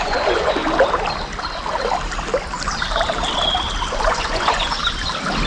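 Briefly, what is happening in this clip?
River water trickling and flowing gently, a faint steady hiss with small splashes, with a few faint bird calls above it.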